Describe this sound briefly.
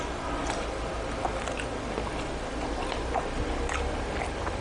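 A person chewing and biting food close to a clip-on microphone, with scattered sharp crunches and mouth clicks over a faint steady low hum.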